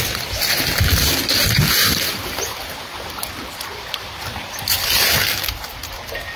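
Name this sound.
leaf footsteps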